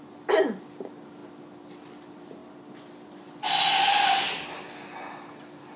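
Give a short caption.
Inside a Kintetsu Series 21 train car standing at a station, a steady low hum from the car's equipment.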